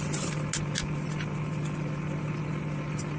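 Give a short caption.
A steady low hum, with scattered light clicks and taps as a plastic bottle and a candle on a steel plate are handled on a kitchen countertop.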